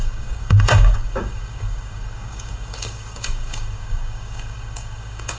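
Trading cards and their packaging being handled: a louder rustle with a thump about half a second in, then a few light clicks and slides of cards.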